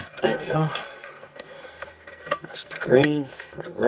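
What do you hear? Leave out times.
Soldering iron tip and a small hand tool scraping and clicking against a solder lug on the metal power-supply chassis as the AC cord's ground wire is desoldered and worked loose.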